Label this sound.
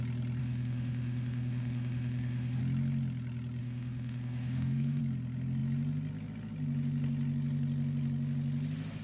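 engine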